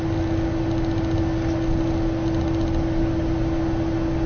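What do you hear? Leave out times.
A faint steady hum at one unchanging pitch over low background hiss.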